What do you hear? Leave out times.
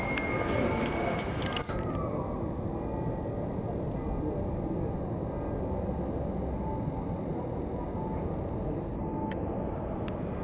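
City street traffic heard from an upper-floor window: a steady low rumble of passing vehicles.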